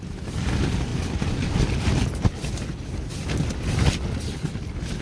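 Tent fabric flapping and snapping in gale-force wind, with the gusts rumbling and buffeting against the tent and the microphone; the gusts swell and ease, strongest about half a second in and again past the middle.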